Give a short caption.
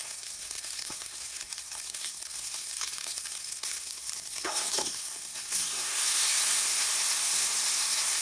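Grass-fed Angus steak sizzling as it sears in a hot pan, a steady crackling hiss of fat and juices frying.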